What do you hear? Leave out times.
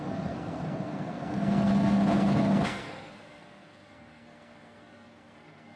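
TSOP GX30LV fur ironing and glazing machine running.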